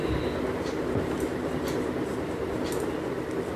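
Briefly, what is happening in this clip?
Metal knitting needles clicking against each other now and then as stitches are worked.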